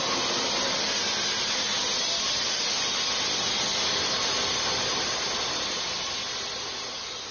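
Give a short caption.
Single-phase electric concrete cutter with a 12-inch diamond segment blade running steadily as it cuts through a 4-inch reinforced concrete slab, a loud continuous grinding hiss.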